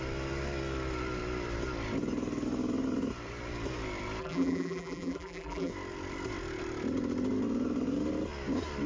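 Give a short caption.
Honda CR250 two-stroke single-cylinder dirt bike engine under way, revving up and dropping back again and again as the throttle is opened and closed. Its pitch rises on each pull, with short dips in loudness where the throttle is shut.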